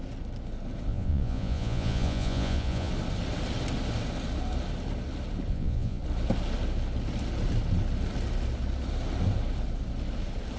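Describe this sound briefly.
Very heavy tropical rain pelting a car, heard from inside the cabin over a deep rumble of wind and road noise.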